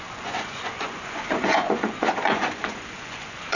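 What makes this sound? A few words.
master cylinder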